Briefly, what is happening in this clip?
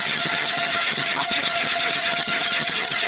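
A horn holding one long steady note.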